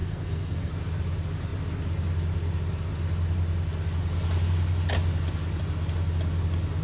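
Car engine running steadily, a low drone heard from inside the cabin while driving. One sharp click comes about five seconds in, followed by a few faint, quick ticks.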